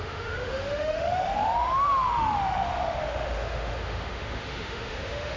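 Emergency vehicle siren wailing: one slow tone that rises in pitch for about two seconds, falls back over the next two or so, then starts rising again near the end. A low rumble runs underneath.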